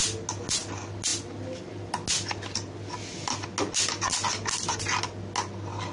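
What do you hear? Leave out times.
Homemade stun gun's nail electrodes snapping with high-voltage sparks as scissors are held to them.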